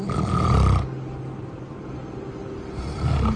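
A sleeping man snoring: two loud snores about three seconds apart, the first longer and louder.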